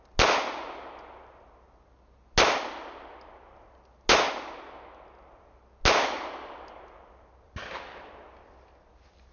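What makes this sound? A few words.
pistol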